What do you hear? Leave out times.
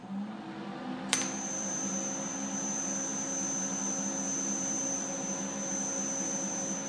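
TIG welder switching on with a few clicks and a steady low hum.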